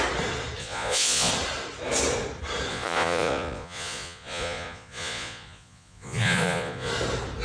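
A man breathing hard in loud, gasping breaths about a second apart, winded after an all-out workout of pull-ups and jump-rope double-unders; the breaths ease briefly about five and a half seconds in.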